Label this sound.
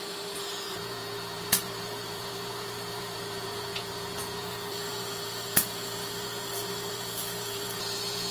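machine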